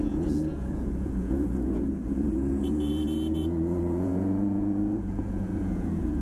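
Kawasaki ZX-10R's inline-four engine running under way over a steady low rumble, its pitch rising gradually from about one and a half to four and a half seconds in. There is a short high-pitched beep about two and a half seconds in.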